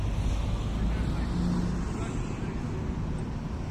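Steady low rumble of road traffic outdoors, with no distinct events standing out.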